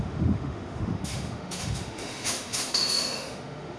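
Metal clinks on a stainless steel saucepan of boiling milk tea: a low rumble of handling, then several sharp clinks in the second half, the one about three seconds in ringing briefly.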